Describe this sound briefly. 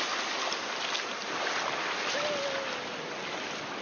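Shallow ocean surf washing over sand at the water's edge.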